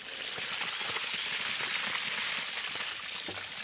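Water poured from a pot into a woven bamboo basket, splashing and draining through the weave in a steady rush, with a few small knocks as the climbing perch poured in with it land in the basket.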